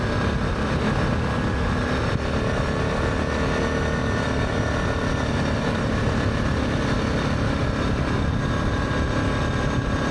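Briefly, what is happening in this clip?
ATV engine running under way at cruising speed.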